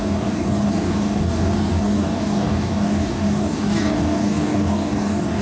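Commercial washer-extractors running in a laundry room: a steady low mechanical hum that pulses slightly. Two brief hisses are heard, one about three and a half seconds in and one near the end.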